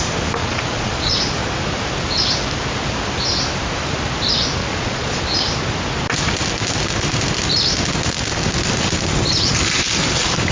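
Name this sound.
campfire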